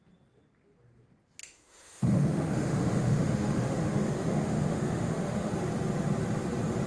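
Mosquito-killer aerosol spray, kerosene and pesticide propelled by LPG, set alight and burning as a jet of flame. A sharp click about one and a half seconds in, then a sudden loud, steady rushing noise of the burning spray that keeps going. It is the flammable propellant-and-kerosene mist catching fire.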